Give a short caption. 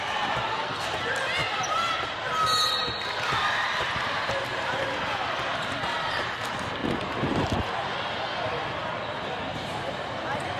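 Basketballs bouncing on a hardwood court among a crowd's chatter and shouts, with a few sharper knocks of the ball. The sound is from a large hall holding several games at once.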